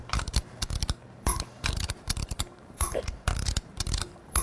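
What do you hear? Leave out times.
Click-type torque wrench ratcheting on wheel lug nuts in quick runs of small clicks.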